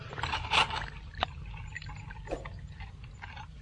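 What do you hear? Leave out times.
Hands stirring and scooping in shallow muddy ditch water: small splashes and trickling, with scattered clicks of soil and twigs over a steady low rumble.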